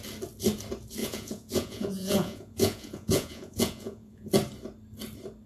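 Kitchen knife chopping spring onions on a wooden cutting board: steady knocks of the blade on the board, about two a second, stopping near the end.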